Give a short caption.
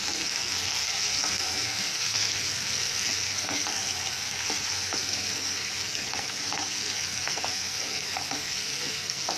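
Chopped onions and tomatoes sizzling in oil in a nonstick pan: a steady hiss, with soft, scattered scrapes and taps of a spatula stirring them as they sauté.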